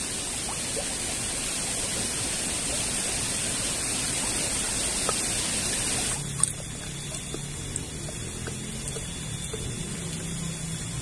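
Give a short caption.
Small stream flowing.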